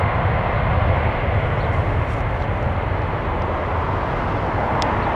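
Boeing 767-300ER's two jet engines at takeoff thrust during the takeoff roll, heard from behind: a steady, even roar with a faint high whine.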